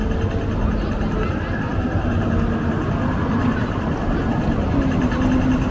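Busy city street ambience: a steady low rumble of motor traffic, with faint voices of passers-by in the background.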